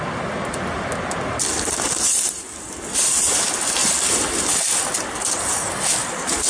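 Wood campfire crackling with a few sharp pops, then, after a short drop about two seconds in, irregular rustling and scuffing of footsteps on rock and dry leaves, with clothing and gear brushing as a man climbs.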